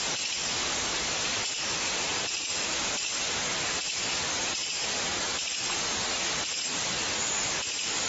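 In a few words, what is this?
animal chirps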